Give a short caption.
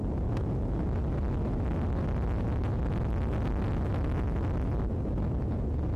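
Strong wind buffeting the nest camera's microphone: a loud, steady low rumble with no break.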